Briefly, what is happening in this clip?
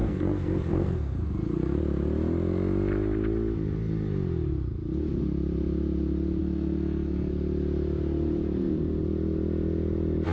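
Bajaj Pulsar 200NS single-cylinder engine running through an Akrapovic exhaust with its muffler removed, very loud. It revs up and falls back several times as the bike accelerates and shifts on the move.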